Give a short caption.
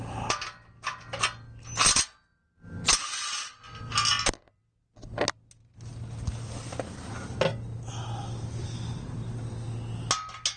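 Scattered metallic clicks and clanks from work on a car's exhaust and catalytic converter, over a steady low hum that cuts out several times.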